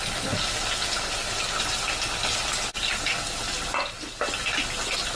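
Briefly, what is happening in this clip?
Red onion bajji batter frying in shallow oil in a pan.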